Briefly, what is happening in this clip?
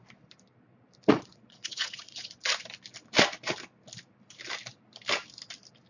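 Foil wrapper of a football trading-card pack being torn open and crinkled by hand, an irregular run of crackling tears with short pauses between them.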